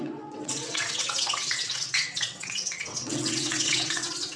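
Raw potato chunks dropped into hot oil in a kadai, sizzling and crackling from about half a second in, with sharp spits and pops as the pieces go in.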